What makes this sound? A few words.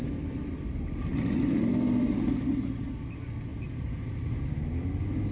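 car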